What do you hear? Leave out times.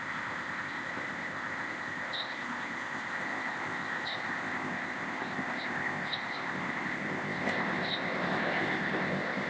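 Steady outdoor background rumble, slowly growing louder.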